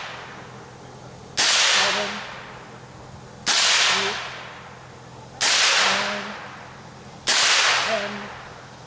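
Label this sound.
gunshot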